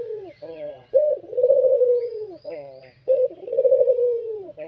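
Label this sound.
dove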